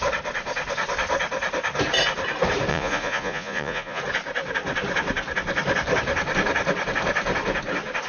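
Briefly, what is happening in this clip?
A Kelpie panting fast and heavily.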